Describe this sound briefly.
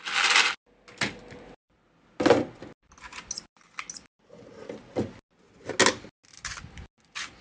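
Unboxing handling noise.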